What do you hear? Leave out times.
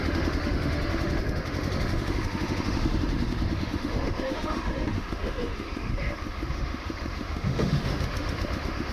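Escorts tractor's diesel engine running hard under load, pulling a loaded sugarcane trolley up a muddy bank, with a steady fast low firing beat.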